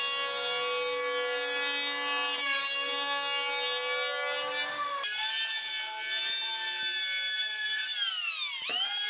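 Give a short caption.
Electric hand planer running against the wooden surfboard's rail.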